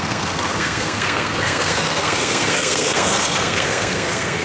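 Skateboard wheels rolling over an asphalt street: a steady, even rumble.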